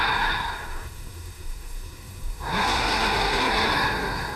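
A woman's soft, close-miked breathing: two long breaths, one at the start and another about two and a half seconds in.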